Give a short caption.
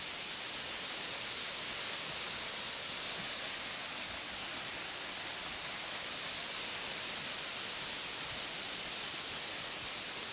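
Steady rushing of a large waterfall, white water cascading down over travertine terraces.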